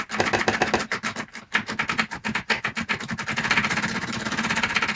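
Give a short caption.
Socket ratchet clicking fast as a 13 mm strut top-mount bolt is undone. A few separate clicks come first.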